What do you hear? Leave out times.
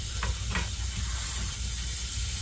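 A few scattered light clicks and taps of chopsticks working in a cast-iron skillet and charred tomatoes dropping into a plastic blender cup, over a faint sizzle from the hot pan.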